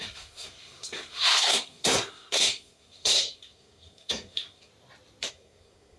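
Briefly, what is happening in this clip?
Duct tape being pulled off the roll in strips and torn, heard as short, irregular noisy bursts.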